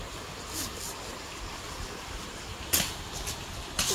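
Plastic carrier bags rustling in a few short crinkles as they are carried, with one sharper crackle about three seconds in, over a steady background hiss.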